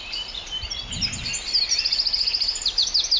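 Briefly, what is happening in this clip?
Several songbirds singing together.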